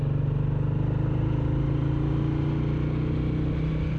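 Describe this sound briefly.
Motorcycle engine running steadily as the bike rides along a road, its note holding even with only slight changes in pitch.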